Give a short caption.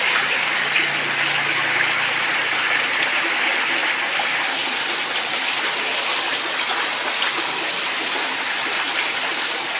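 Water pouring steadily from a pipe into a plastic tub, splashing on the surface.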